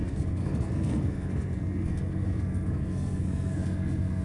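Steady low rumble of a passenger train running, heard from inside the carriage, with a faint whine joining about two and a half seconds in.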